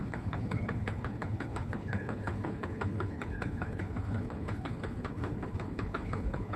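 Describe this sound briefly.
Steady hum of convenience-store drink machines, with a rapid, even ticking throughout.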